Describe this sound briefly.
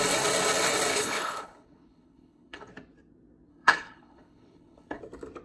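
Small electric kitchen chopper running at full speed, chopping cooked bacon into bits.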